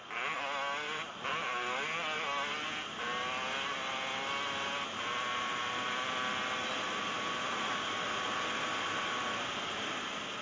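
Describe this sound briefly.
Dirt bike engine at full throttle, its pitch rising through each gear and dropping back at each shift.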